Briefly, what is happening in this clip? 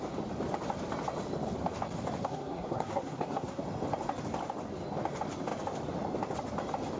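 Loaded freight train of covered hopper cars rolling past at close range: steady rumble of steel wheels on rail with continuous clicking and rattling of wheels and car bodies.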